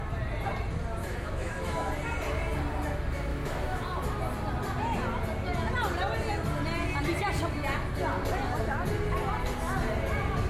湯圍溝溫泉公園, Jiaosi Township - Hot Springs Park
walking in the Hot Springs Park
Sony PCM D50+ Soundman OKM II